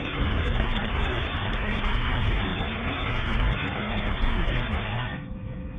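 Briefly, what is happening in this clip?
Loud, steady static-like hiss over a low buzzing hum, the audio of a mock emergency alert broadcast.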